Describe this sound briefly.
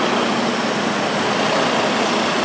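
Busy road traffic: a steady noise of vehicles passing and engines running.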